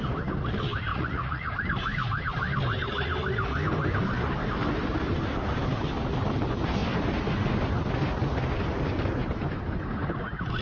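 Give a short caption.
Police siren sounding a fast yelping warble, heard in two stretches, over a motorcycle engine running and wind rushing over the microphone.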